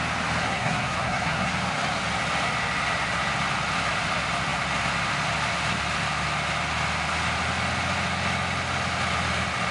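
Heavy engines of a crab sugarcane grab loader and a cane truck running steadily as the loader works, a low even drone with no break.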